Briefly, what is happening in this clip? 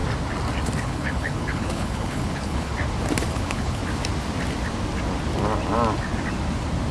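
Ducks quacking over the scuffle of a feeding flock.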